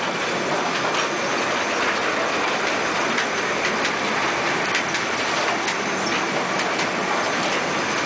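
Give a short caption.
Mine train cars running on rails through a rock tunnel: a steady loud rumble and rattle, with frequent clicks of the wheels over the track.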